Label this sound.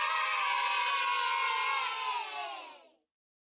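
crowd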